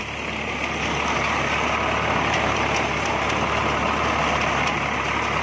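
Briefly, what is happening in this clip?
Swaraj 744 FE tractor's diesel engine running steadily under load, driving a Navbharat trencher whose digging chain cuts through soil, with a few sharp clicks and knocks.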